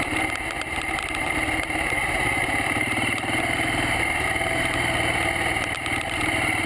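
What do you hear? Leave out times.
BMW G650 Xchallenge's single-cylinder engine running steadily while riding a rough dirt track, with constant small knocks and rattles from the bike over the uneven ground.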